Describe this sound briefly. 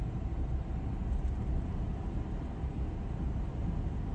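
Cabin noise of a Renault Kwid gaining speed at around 90 km/h: a steady low rumble of road and engine from its freshly overhauled three-cylinder petrol engine, rising slightly in level.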